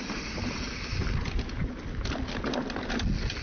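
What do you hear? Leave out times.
Mountain bike riding over a rough singletrack trail: tyre and trail noise with frequent irregular knocks and rattles from the bike over bumps, and wind on the microphone.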